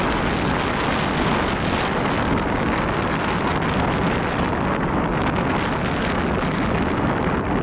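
Steady rush of wind and road noise from a moving motorbike-type two-wheeler, heard from the rider's seat with wind buffeting the microphone.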